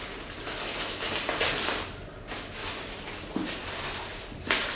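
Paper rustling and crinkling as the white paper wrapping inside a handbag box is handled and unfolded, in a run of brief bursts, the loudest about one and a half seconds in and again near the end.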